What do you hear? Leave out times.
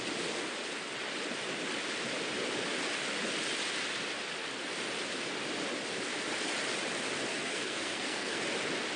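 Ocean surf on a beach.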